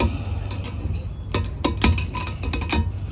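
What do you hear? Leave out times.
Thin steel liner gasket clicking and clinking against the metal cylinder liners of a John Deere 2010 diesel as it is worked up off the liner tops by hand. The light metal taps come irregularly.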